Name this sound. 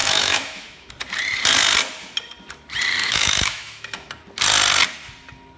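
impact wrench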